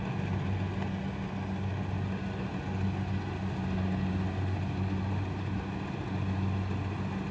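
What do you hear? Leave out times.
Tracked rice combine harvester running steadily while harvesting: a low diesel engine hum that pulses slightly, under the even noise of the threshing machinery.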